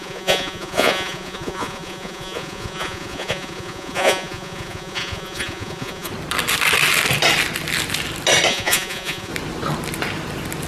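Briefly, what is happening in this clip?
Someone eating at a table.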